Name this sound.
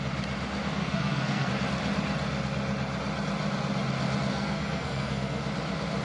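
diesel locomotive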